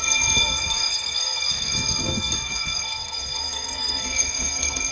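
Level crossing warning bells, a pair of electric gong bells, ringing continuously at a steady pitch, warning that a train movement is approaching.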